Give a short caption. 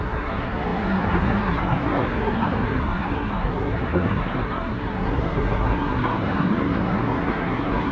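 Jet airliner engines at taxi power, a steady even noise with no distinct events.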